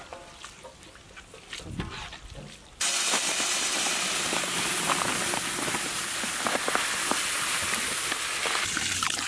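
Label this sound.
pouring water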